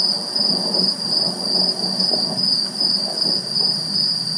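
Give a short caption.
Insect chorus: a steady, high, fast-pulsing chirring of crickets, continuous without a break.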